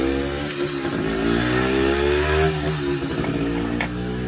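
A motor vehicle's engine running past, its pitch slowly rising and then falling away. Two short clicks, about half a second in and about three and a half seconds in.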